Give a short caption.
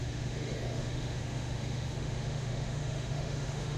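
Steady low machine hum of store refrigeration and air-handling equipment, unchanging throughout, with a few faint steady tones above it.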